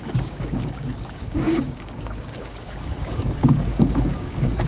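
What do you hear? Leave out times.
Wind buffeting the microphone and water rushing along the hull of an RS300 sailing dinghy under way, rising and falling with the gusts, with a few brief knocks.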